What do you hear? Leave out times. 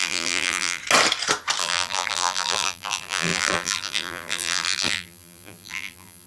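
Clear plastic blister packaging and Crucial DDR5 laptop RAM sticks being handled as a stick is pushed into a mini PC's SO-DIMM slot: irregular small clicks, plastic taps and crinkling, with a few sharper clicks.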